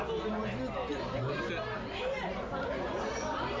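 Indistinct talking and chatter, voices at a steady level with no clear words.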